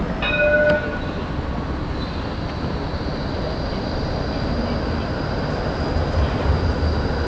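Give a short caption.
City street traffic with a tram rumbling past.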